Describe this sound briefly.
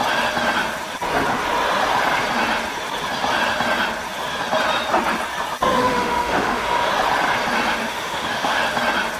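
Passenger train coaches rolling steadily past, their wheels clacking in a regular rhythm over the rail joints. A thin squeal of wheel on rail comes in now and then.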